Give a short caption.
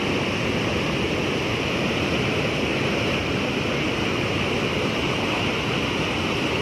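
Panimur Falls on the Kopili River: white water rushing through rapids and pouring over rock ledges, a steady, unbroken roar of water.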